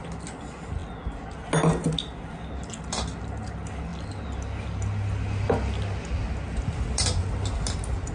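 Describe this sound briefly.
Fingers mixing rice and curry on steel plates, with a few sharp clinks of a small steel bowl against a steel plate.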